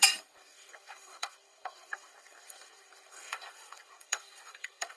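Steel spoon stirring thick urad dal porridge in a stainless steel pot, with faint scattered clicks and scrapes of the spoon against the pot.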